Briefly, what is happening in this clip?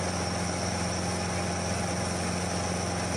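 Steady drone of a Cessna 172N Skyhawk's four-cylinder Lycoming O-320 engine and propeller in cruise flight, heard inside the cabin.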